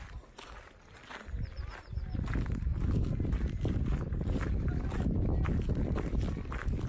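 Footsteps of a person walking on pavement, with voices of people around. A low rumbling noise sets in about one and a half seconds in and stays the loudest sound.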